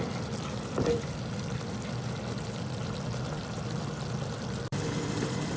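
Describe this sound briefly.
Taro leaves cooked down in coconut milk sizzling and bubbling in a metal pot while a ladle stirs them, the ladle knocking sharply against the pot several times.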